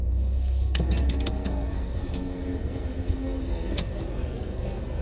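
A car idling with a steady low rumble. A click about a second in, then an electric power window motor runs for about two seconds, and a sharp click follows near four seconds.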